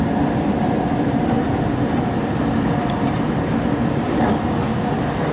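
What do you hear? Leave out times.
Suburban electric train running on a mountain line, heard from inside the carriage: a steady rumble of wheels on rail and motors.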